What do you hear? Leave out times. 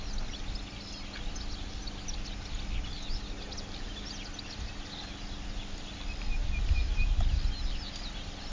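Wind buffeting the microphone in uneven gusts, with small birds chirping throughout in the background and a faint steady hum underneath.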